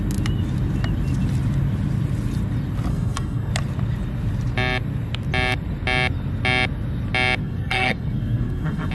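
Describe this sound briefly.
Metal detector giving its target signal over the dug hole.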